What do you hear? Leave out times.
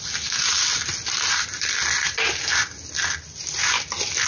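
A heart-shaped box of dried soap packed with soap starch strands being crushed and crumbled in the hands.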